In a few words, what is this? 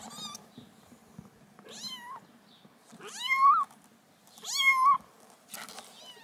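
kitten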